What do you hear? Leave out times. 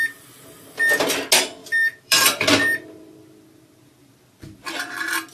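Cast-iron tamagoyaki pan clanking and scraping as it is lifted and set down on a gas stove's metal grate.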